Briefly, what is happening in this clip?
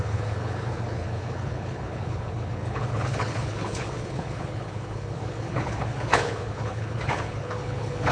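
Hitachi EX200 hydraulic excavator's diesel engine running steadily at a distance, with a faint whining tone that comes and goes.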